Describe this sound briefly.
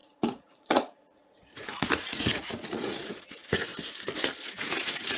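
Clear plastic shrink wrap on a cardboard box crinkling and tearing as it is ripped off: irregular rustling bursts, a short pause broken by two sharp clicks.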